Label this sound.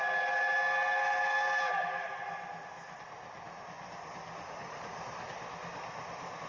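steam locomotive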